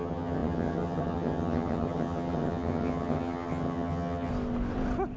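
Honda Grom's 125 cc single-cylinder four-stroke engine running steadily at speed in fourth gear, its pitch easing slightly near the end. Heavy wind buffeting the microphone underneath.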